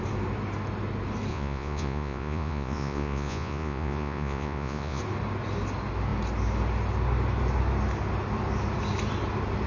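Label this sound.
hum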